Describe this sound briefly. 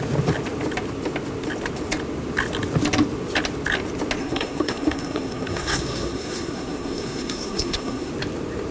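Scattered light metallic clicks, taps and scrapes of bolts being handled and threaded by hand into an engine's intake manifold.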